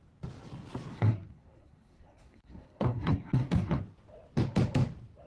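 A stack of pine pallet boards set down on a wooden workbench with one loud knock, then a small claw hammer tapping the boards in a quick run of about a dozen sharp knocks to square up their edges.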